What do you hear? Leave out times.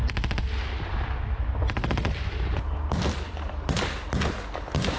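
Small-arms gunfire from rifles and a machine gun.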